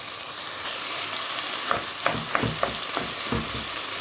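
Diced chicken fillet frying in olive oil with onions in a nonstick pot, a steady sizzle. From about halfway, a wooden spoon stirring it gives a quick run of knocks and scrapes against the pot.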